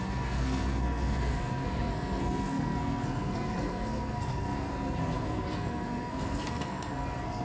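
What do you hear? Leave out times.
A steady mechanical hum.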